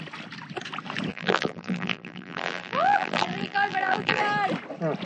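Sea water splashing and sloshing against an action camera at the surface. A person's voice calls out in the middle, rising sharply in pitch at first.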